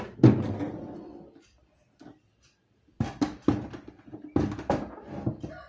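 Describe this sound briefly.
Knocks and thumps of a refrigerator door being handled after being lifted off its hinges.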